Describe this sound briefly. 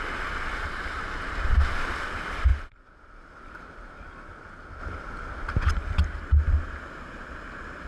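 Whitewater rapids rushing steadily.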